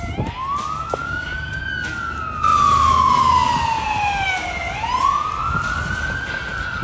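Fire engine siren wailing in a slow rise-and-fall: up to a high pitch, a long fall, then up again, over a low rumble. It gets louder and brighter about three seconds in.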